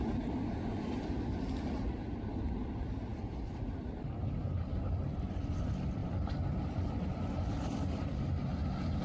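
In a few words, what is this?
motorboat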